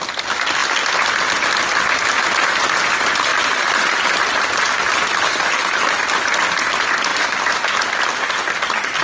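Audience applauding, breaking out suddenly and holding steady, easing off slightly near the end.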